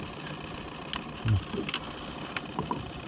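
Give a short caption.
Scattered light clicks and knocks of fishing tackle being handled in a plastic kayak: pliers, a lip-grip tool and lures in the moulded tackle tray, over a steady faint hiss.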